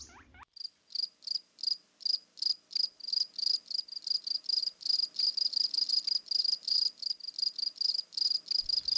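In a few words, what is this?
cricket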